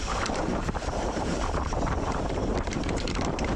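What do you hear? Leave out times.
Heavy wind noise on a GoPro microphone during a fast mountain-bike descent on a dirt trail, mixed with tyre roar and frequent small clatters and knocks from the bike over the rough ground.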